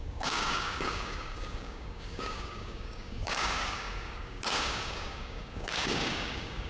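Badminton rally: a racket hits the shuttlecock about six times, roughly a second apart, each a sharp smack with a short echo in the hall. The hits are faint.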